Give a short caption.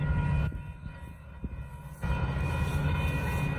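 Horn of an approaching Metra diesel commuter locomotive sounding in long blasts.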